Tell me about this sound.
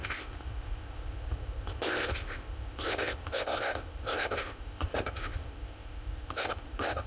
Sound effects > Objects / House appliances
Pencil scribbling/writing words